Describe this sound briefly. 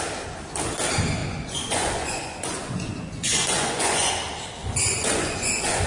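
Squash rally.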